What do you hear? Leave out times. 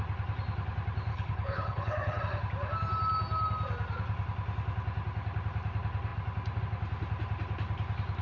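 Single-cylinder diesel engine driving an irrigation pump for the rice fields, running steadily at a constant speed with an even low drone.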